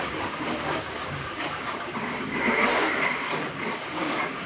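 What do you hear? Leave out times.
Steady hiss of water spraying from a hose onto a car's body and the wet ground, with a few louder surges of splashing as the jet moves.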